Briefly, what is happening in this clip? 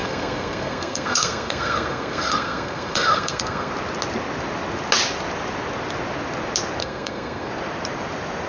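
Small fire of split softwood kindling crackling, with sharp, irregular clicks and knocks as sticks are laid onto it, over a steady windy hiss.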